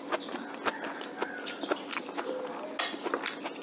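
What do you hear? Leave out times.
Close-up eating sounds from a person eating rice and chicken curry by hand: chewing with many small wet mouth clicks and smacks.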